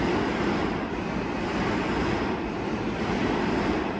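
Steady rumbling din of a subway train running on the adjacent track of the station, heard through the open doors of a stopped subway car.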